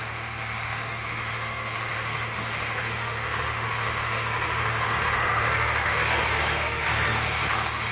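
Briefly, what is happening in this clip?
Diesel tractor engine running steadily under load while pulling a disc harrow through field soil.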